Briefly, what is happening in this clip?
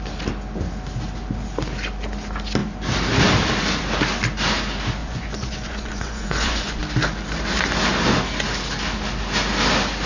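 A sheet of origami paper rustling and sliding on a wooden tabletop as hands fold it and press the creases flat, in irregular swishes and rubs with a few sharp ticks.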